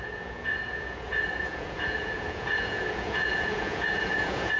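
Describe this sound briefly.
Amtrak Acela high-speed trainset approaching and running through the station, its rumble and rush swelling to a peak as the cars pass.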